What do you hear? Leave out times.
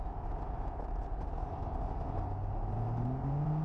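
Triumph TR5's 2.5-litre straight-six pulling on the move.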